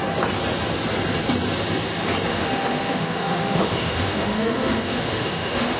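A packaging machine running as laminate flooring packs are conveyed through it. There is a steady mechanical noise, a loud hiss that sets in about half a second in and stops near the end, and a couple of sharp clicks.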